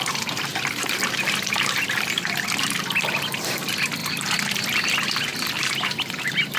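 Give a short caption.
A group of ducklings peeping continuously, with light splashing as they swim and dabble in shallow water.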